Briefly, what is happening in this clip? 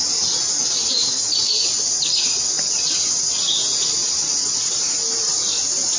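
Steady high-pitched insect chorus.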